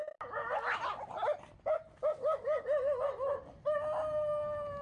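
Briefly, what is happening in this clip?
A dog howling and yowling in a run of short, wavering pitched calls.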